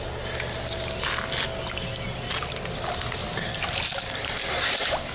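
Handling noise around a kayak in shallow water: scattered small knocks and light water sloshing over a steady low hum, with a few short splashing rushes near the end.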